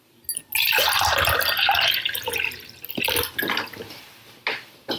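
Water poured from a bottle into a straight-sided glass tumbler, running and splashing as the glass fills for about two seconds from just under a second in, then a few scattered drips and small knocks.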